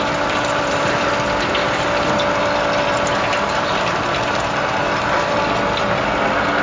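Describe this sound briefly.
Lynx gas grill running with its rotisserie turning.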